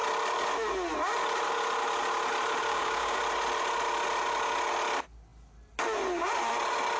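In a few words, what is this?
motorcycle engine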